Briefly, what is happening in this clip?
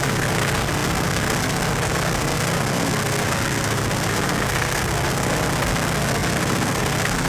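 Open-cockpit biplane in level flight, heard from inside the cockpit: the propeller engine drones steadily under constant wind noise, with no change in pitch.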